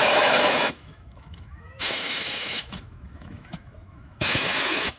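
Compressed air blasting out of the manual drain valve at the bottom of a diesel locomotive's brake air tank as its chain is pulled. Three loud bursts of escaping air, each just under a second, about two seconds apart, purging water and oil from the tank.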